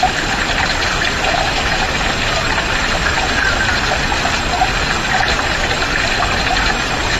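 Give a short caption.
Small backyard waterfall: water spilling off a flat metal ledge and trickling down a stone wall, faint and steady.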